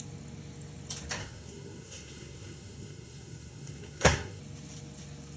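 A single sharp knock about four seconds in, with fainter clicks a little after one second, over a steady low hum.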